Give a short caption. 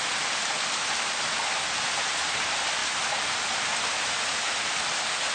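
A heavy hailstorm with hail and rain pelting down steadily. It makes a dense, even hiss with scattered sharper ticks of hailstones striking.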